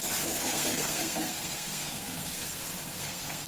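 Sliced onions and tomatoes sizzling in hot oil in a metal kadai as a spatula turns them: a steady frying hiss, while the tomatoes are cooked down until soft.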